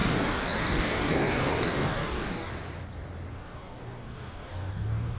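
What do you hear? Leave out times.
Floodwater rushing through rapids, a steady whitewater rush of a river running well above normal after heavy rain.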